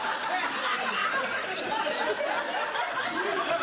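An audience laughing together, many voices at once with some chatter mixed in, at the punchline of a joke.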